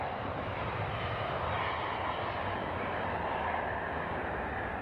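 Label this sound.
jet engine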